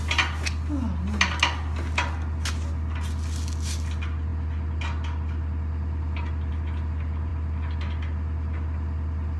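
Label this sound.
metal clinking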